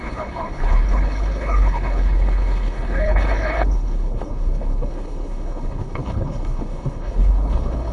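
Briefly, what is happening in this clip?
Inside a slowly moving car, a faint voice comes and goes in several stretches, thin and clipped like a phone line.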